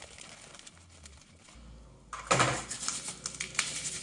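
Clear plastic bag of scenery flock crinkling and rustling as the flock is shaken out by hand, with light scattered ticks of grains; the rustling gets louder about two and a half seconds in.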